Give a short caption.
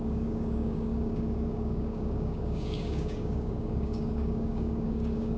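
Isuzu Erga Hybrid city bus heard from inside the cabin: its diesel engine idling with a steady hum while stopped.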